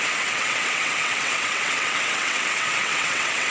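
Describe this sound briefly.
Heavy rain pouring down steadily, a dense, even hiss with no let-up.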